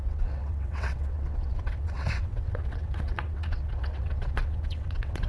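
Close-miked eating sounds: spicy stir-fried instant noodles slurped and chewed, with many small clicks and a couple of louder slurps, over a steady low hum.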